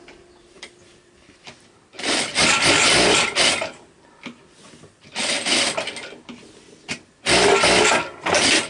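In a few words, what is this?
sewing machine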